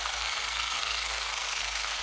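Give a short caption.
Small electric garden tool running without a break as it cuts and scrubs at weeds, a steady rough whir.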